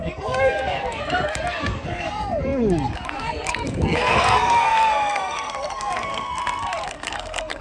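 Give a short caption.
Sideline voices during a youth soccer match: several people shouting and calling out to the players, overlapping.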